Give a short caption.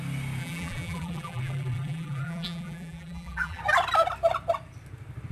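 Domestic turkeys calling.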